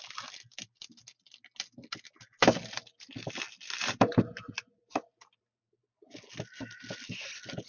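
Plastic wrapping crinkling, crackling and tearing as it is cut and pulled off a resin ball-jointed doll body, with many irregular sharp clicks. The loudest crackle comes about two and a half seconds in, and it stops for a moment about two-thirds of the way through.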